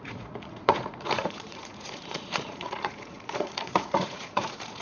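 Plastic and foil wrapping of a Pokémon card pack crinkling and crackling as it is pulled open by hand, in irregular bursts of small crackles with a sharp snap about a second in.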